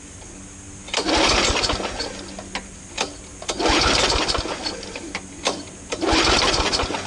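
Petrol lawnmower being pull-started with the choke back in its normal position: three pulls on the recoil starter cord, about two and a half seconds apart. Each pull gives about a second of the engine turning over, with sharp clicks between the pulls. The engine does not catch and run.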